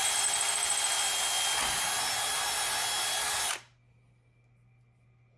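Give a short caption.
Handheld power drill with a twist bit drilling a hole through an aluminum angle support rail.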